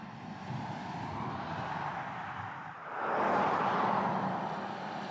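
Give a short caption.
Audi e-tron Sportback electric SUV driving past.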